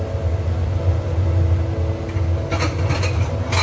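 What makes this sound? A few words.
cooktop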